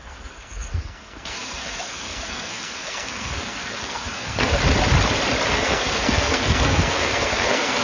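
Steady rushing of running river water. It starts suddenly about a second in, gets louder about three seconds later, and cuts off suddenly near the end.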